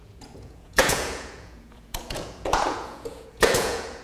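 Blade cutting through a fiberglass insulation batt: four quick sharp slicing strokes, each fading into a short rasp, the first and last loudest.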